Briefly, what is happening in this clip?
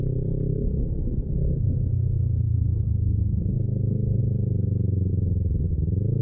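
Kawasaki Ninja 300's parallel-twin engine through a custom aftermarket exhaust, heard from on board while riding. Its pitch dips and climbs again several times as the throttle is eased and reopened.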